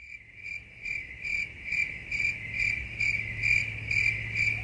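Crickets chirping steadily, about two chirps a second, starting abruptly.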